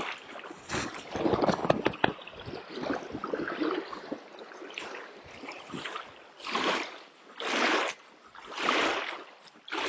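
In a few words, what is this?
waves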